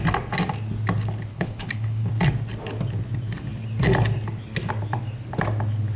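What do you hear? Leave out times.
Steel saw chain clinking and rattling as it is handled and fitted around a pole saw's guide bar and drive sprocket: a string of irregular small metallic clicks, with a few louder clatters.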